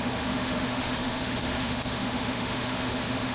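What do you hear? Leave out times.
Wild rice and corn sizzling steadily in a hot frying pan as they are stirred with a spatula, over a steady low hum.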